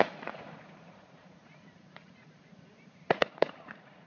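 Distant aerial fireworks shells bursting. A loud double bang just after the start echoes away over about a second, with a smaller pop half a second in, then a quick cluster of three or four sharp bangs near the end.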